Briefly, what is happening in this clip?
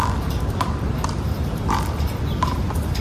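A squirrel gnawing a nut.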